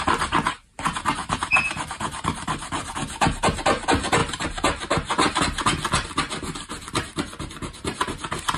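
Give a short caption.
An eraser scrubbing quickly back and forth over the coated surface of a scratch-reveal activity page, rubbing off the coating. The rapid rubbing strokes come in stretches broken by a few brief silences.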